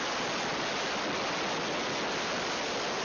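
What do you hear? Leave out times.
Loud, steady wind rush buffeting the microphone of a handlebar camera on a road bicycle descending at speed, with no breaks or changes.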